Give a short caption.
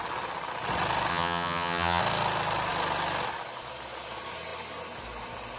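LEGO VR4 vacuum engine running on suction from a vacuum cleaner: a steady rushing noise with an even mechanical hum from the pistons and crank. Its speed and loudness dip and rise several times.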